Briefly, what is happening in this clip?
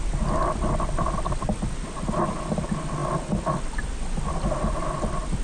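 Muffled underwater sound picked up by a GoPro Hero2 in its waterproof housing.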